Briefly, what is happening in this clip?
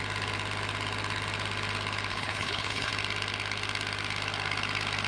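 A Komatsu PC210 excavator and a star screener running steadily together: a constant low drone that keeps the same pace throughout.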